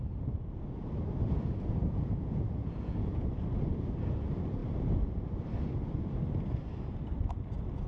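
Wind buffeting the microphone of a camera on a moving bicycle, a steady low rumble of noise; a few light clicks near the end.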